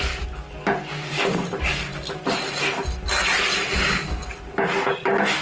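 Silicone spatula stirring and scraping crumbly semolina around a steel pan as it dry-roasts in ghee for halwa, a grainy swish about once a second.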